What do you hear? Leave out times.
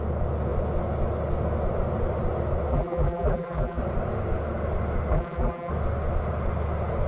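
Diesel train engine running hard for a long stretch.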